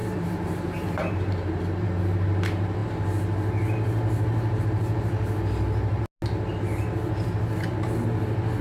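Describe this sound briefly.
Wooden rolling pin rolling a thin sheet of dough back and forth on a wooden chopping board, a steady low rumble with a few light knocks as the pin and dough are handled.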